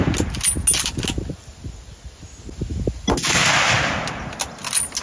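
.270 Winchester Model 70 Featherweight bolt-action rifle: the echo of the previous shot dies away and the bolt is worked with a few clicks. A second shot cracks about three seconds in and rolls off in a long echo, followed by more bolt clicks near the end.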